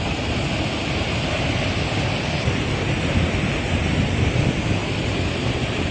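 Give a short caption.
Athirappilly Falls, a large waterfall of several broad streams crashing onto rocks, rushing steadily: an even, unbroken wash of falling water.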